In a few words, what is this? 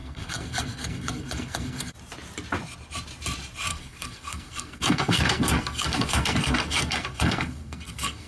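rasp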